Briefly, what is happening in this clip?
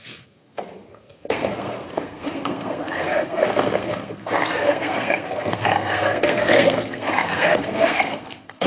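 Steel ladle stirring thin gravy in an aluminium stockpot: liquid sloshing, with the ladle clinking and scraping against the pot's sides.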